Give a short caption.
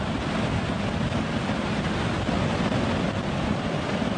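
Steady roar of rushing air and engine noise aboard a KC-130J tanker in flight, unchanging throughout with no separate knocks or tones standing out.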